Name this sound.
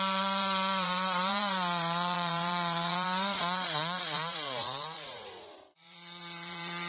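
chainsaw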